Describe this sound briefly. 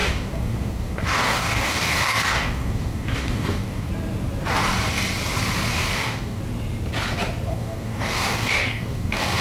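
Metal putty knife scraping two-part epoxy paste into a plaster wall crack and smoothing it.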